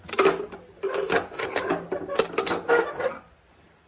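Aluminium pressure cooker lid being worked open and lifted off after the pressure has been let down: metal scraping and rubbing against the pot rim with clinks for about three seconds, then one sharp clink near the end.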